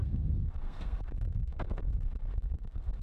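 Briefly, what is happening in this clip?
Wind buffeting the microphone of a camera on a moving road bike: a loud, even low rumble.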